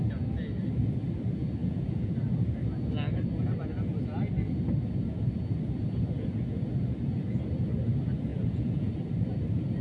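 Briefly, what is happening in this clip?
Airliner cabin noise in flight: a steady low roar of the jet engines and rushing air, heard from a window seat over the wing.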